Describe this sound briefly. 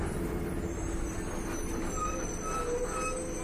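City bus engine heard from inside the bus, a loud rumble with a shifting whine.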